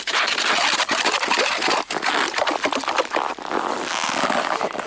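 Ice and snow crunching and scraping as a frozen-over ice-fishing hole is cleared by hand and with a tool: a dense, irregular run of crackly scrapes.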